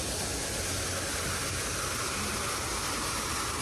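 Steady splashing hiss of an outdoor fountain's water jets falling into a stone basin, growing louder in the second half, over a low background rumble.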